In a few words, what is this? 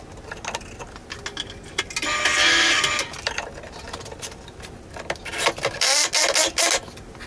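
cordless drill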